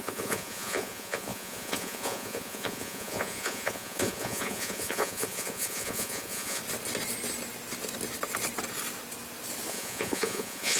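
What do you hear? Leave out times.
Phillips screwdriver backing the screws out of a plastic lower steering column cover: scattered small clicks, scrapes and light metallic rattles.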